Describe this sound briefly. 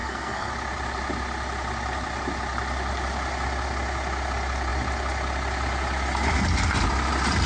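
Range Rover Velar 3.0 V6 engine running at low speed as the SUV crawls over a wet gravel track, giving a steady low hum.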